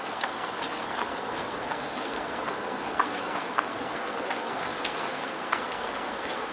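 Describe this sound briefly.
Steady hiss of falling wet snow, with many light ticks of flakes striking nearby surfaces scattered through it.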